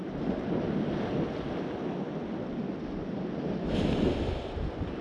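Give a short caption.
Surf washing over a low rocky shoreline, with wind on the microphone.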